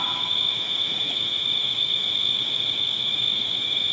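Crickets chirping in a steady, unbroken high-pitched trill.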